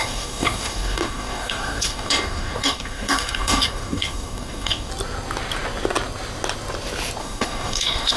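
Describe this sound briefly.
Close-miked eating: biting and chewing fried chicken feet and instant noodles, with many short, sharp crunches and clicks and the occasional tap of cutlery on plates.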